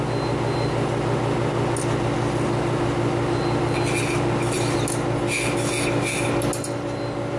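Glassware clinking and rattling as it is handled, in a run of quick clinks about halfway through, over a steady low hum.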